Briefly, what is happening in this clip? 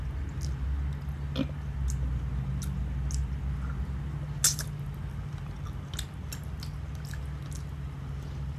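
A person eating ramen noodles close to the microphone: wet chewing.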